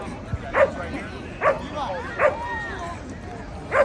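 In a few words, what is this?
dog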